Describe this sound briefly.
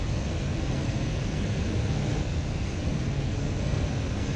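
JFK AirTrain car running along its elevated guideway, heard from inside the car: a steady, loud rolling noise, strongest at the low end, that holds even throughout.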